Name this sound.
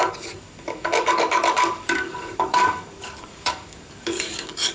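power tool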